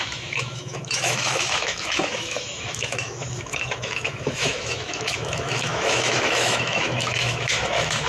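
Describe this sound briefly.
Close-up chewing of a mouthful of rice and crispy fried grasshoppers, with wet lip smacks and many small irregular crunches and clicks.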